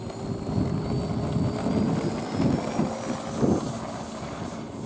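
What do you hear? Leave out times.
Foam radio-control F-16 jet's electric motor and fan whining.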